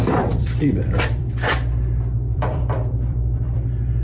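A few sharp knocks and clanks of a primered steel bracket being handled and set against the car's steel front frame, over a steady low hum.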